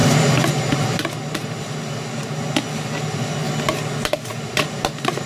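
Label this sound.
machine hum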